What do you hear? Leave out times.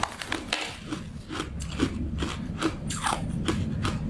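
Crushed ice being bitten and chewed close to the microphone: a dense, irregular run of sharp crunches and cracks.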